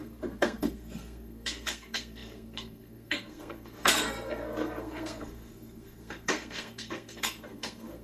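Office chair parts being handled and fitted by hand: irregular light clicks and knocks of hard plastic and metal, with a longer scraping rustle about four seconds in.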